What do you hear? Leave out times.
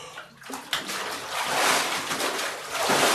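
A man lowering himself into the cold water of a wooden spring-fed bathing pool.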